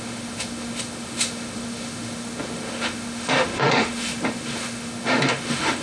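Scissors snipping fabric with a few faint clicks, then the metal scissors set down on a hard tabletop with two sharp knocks about three and a half seconds in, followed by softer rustling of fabric being handled. A steady low hum runs underneath.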